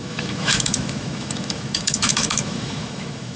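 Typing on a laptop keyboard: a couple of single keystrokes near the start, then two short runs of quick keystrokes around the middle, over a faint steady room hum.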